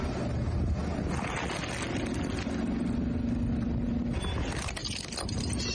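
Car engine running with a steady drone as the car rolls slowly on wet asphalt, its tyres crunching and crushing small objects.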